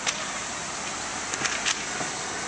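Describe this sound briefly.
A large house fire burning, with scattered sharp crackles and pops at irregular intervals over a steady rushing noise from the flames, fire-engine motors and hose streams.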